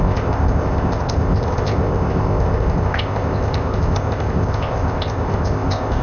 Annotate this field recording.
dropping water in the cacophony of cityscape